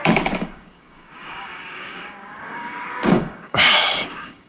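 Plastic lid and seat of a BioBidet Prodigy P770 smart toilet being forced by hand against their motorised hinges: a sharp plastic clack just after the start, a faint whine of the back-driven hinge motor around the middle, then a thump and a rattling clatter near the end.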